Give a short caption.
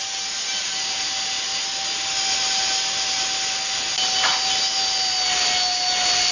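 Electric finishing sander running on a hardwood stair tread: a steady motor whine over the hiss of sandpaper on wood.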